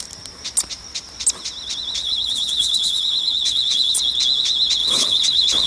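A continuous high, rapidly warbling insect trill that comes in about a second in and carries on steadily, with scattered short high ticks and chirps around it.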